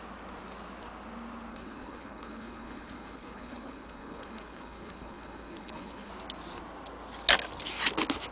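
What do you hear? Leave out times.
Loose brass clock parts (gears, plates and a bell dome from a dismantled Hermle mantle clock movement) clinking and rattling against each other as they are handled.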